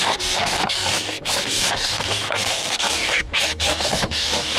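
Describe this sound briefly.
Paper backing being peeled off a sheet of Grizzly skateboard grip tape, with hands pressing and rubbing on the sheet: irregular crackling, rustling and scratching.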